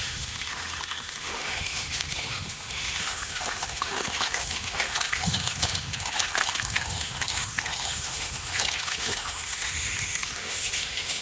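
Water trickling from the open end of a black poly irrigation tube onto bare dirt, with a dog lapping at the puddle around the middle.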